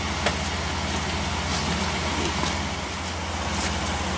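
Truck engine idling steadily, with one light click about half a second in.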